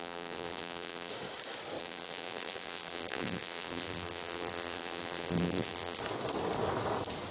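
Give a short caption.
Brush pile of cut branches burning, a steady crackling hiss with many sharp pops scattered throughout.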